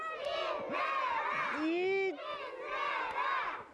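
A group of young children shouting and cheering together in high voices, calling out encouragement ('힘내라!', 'cheer up!').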